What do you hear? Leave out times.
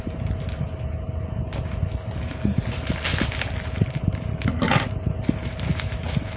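Orange plastic mailer bag rustling and crinkling as it is handled.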